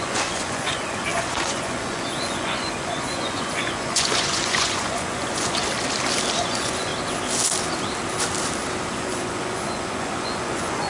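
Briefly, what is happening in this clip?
Outdoor riverside ambience: a steady low hiss of open air, broken by a few short sharp clicks and rustles.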